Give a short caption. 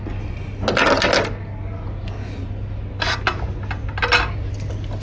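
Small hard clicks and clatter of metal tools and phone parts being handled and set down on a silicone repair mat.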